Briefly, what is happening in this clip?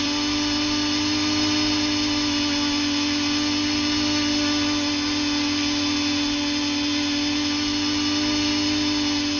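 Electric motors and propellers of a small FPV drone, heard from the camera on board.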